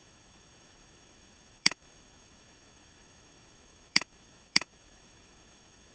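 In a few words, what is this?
computer mouse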